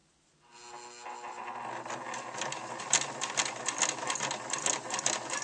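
Electric sewing machine starting up about half a second in, speeding up over the next second and then stitching steadily at a fast rate with rapid needle clicks, sewing binding tape onto fabric through a tape binding presser foot.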